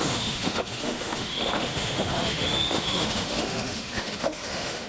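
Radio-controlled monster trucks accelerating side by side down a dirt drag strip. Their electric motors whine and their tyres churn the dirt, with scattered knocks and rattles.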